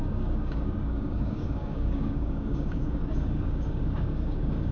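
Mercedes-Benz Citaro city bus engine idling steadily while the bus stands, an even low rumble.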